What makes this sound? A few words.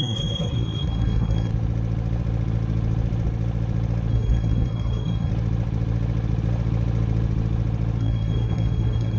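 sidecar engine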